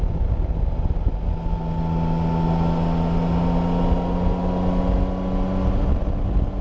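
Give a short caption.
Yamaha Tracer 9 GT's three-cylinder engine at a steady road cruise, under heavy wind and road rumble.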